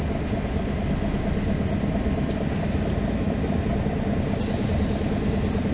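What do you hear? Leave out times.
MAN NG 313 articulated city bus, its diesel engine running steadily, heard from inside the passenger cabin, with a few faint clicks and rattles.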